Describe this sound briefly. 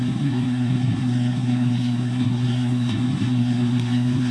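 New Holland TX36 combine harvester working through standing winter wheat: a steady drone of its diesel engine and machinery, growing slightly louder as it comes closer.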